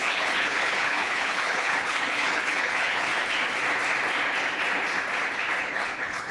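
Audience applauding steadily, the clapping thinning out and dying away near the end.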